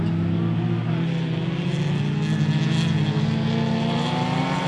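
Several folkrace cars racing together, their engines running at high revs with overlapping notes that shift as they accelerate.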